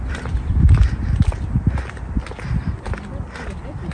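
Footsteps of someone walking on a concrete path, heard as irregular low thumps with a low rumble, loudest about a second in.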